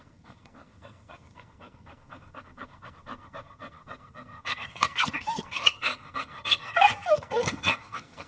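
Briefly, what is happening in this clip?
A black-and-tan shepherd-type dog panting faintly and steadily.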